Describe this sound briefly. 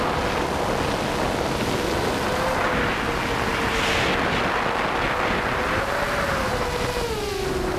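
Shrike 5-inch FPV racing quadcopter's brushless motors, Multistar Elites on HQ 5x4.5 bullnose props, whining in flight under heavy wind rush, heard from the onboard camera.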